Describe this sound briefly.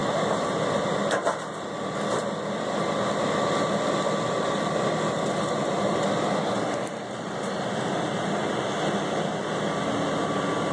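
A steady mechanical drone, as of a motor running.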